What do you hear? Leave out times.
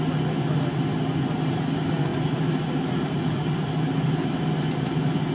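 Steady hum of an MD-82's rear-mounted Pratt & Whitney JT8D turbofans heard inside the cabin as the airliner taxis at low power, with a constant low drone and a few faint rattling clicks.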